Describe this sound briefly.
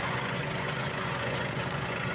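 Small engine driving a portable rice thresher, running steadily at constant speed.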